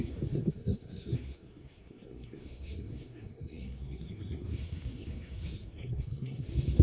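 Outdoor ambience by a pond: faint short bird chirps over a steady high-pitched whine, with a low rumbling, crackling noise that fades about one and a half seconds in and comes back near the end.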